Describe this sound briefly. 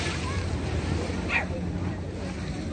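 Waves washing against a stone seawall, with wind on the microphone and a steady low hum underneath.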